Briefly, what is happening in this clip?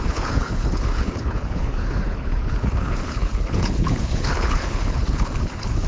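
Wind rushing over the microphone during a mountain-bike descent, with the rumble of the bike running over the trail.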